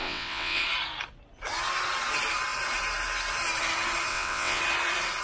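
Ingco cordless drill spinning a foam polishing pad over a plastic headlight lens, buffing it with rubbing compound to clear yellowing and haze. The motor whines steadily, stops briefly about one and a half seconds in, starts again louder, and cuts off just before the end.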